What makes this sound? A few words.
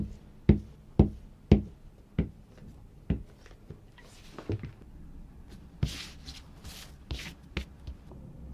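paper handling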